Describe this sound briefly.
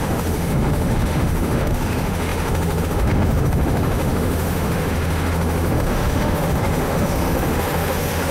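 Bell 206B JetRanger III helicopter running on the ground with its rotor turning. It is steady and very loud, with a thin high turbine whine over the rotor noise.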